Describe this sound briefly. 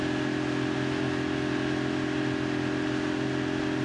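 Motorboat engine running steadily at speed while towing a rider.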